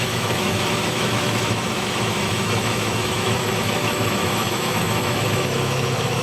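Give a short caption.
Large CNC lathe turning a big metal workpiece under coolant spray: a steady low machine hum with noisy cutting and spray sound above it, the hum stepping up and down a little a few times.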